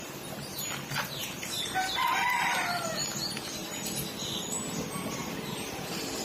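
A rooster crows once in the background, a single pitched call about a second long that starts about one and a half seconds in.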